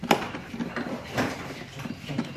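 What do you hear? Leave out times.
A screwdriver working the terminal screws of a plastic power socket, with scattered clicks and knocks of tool and plastic being handled.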